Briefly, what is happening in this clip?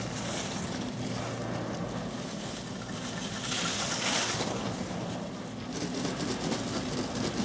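A steady low mechanical hum.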